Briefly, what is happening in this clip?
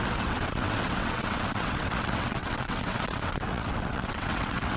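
Motocross bike engine running at a steady speed, heard through an onboard camera under heavy wind rush on the microphone.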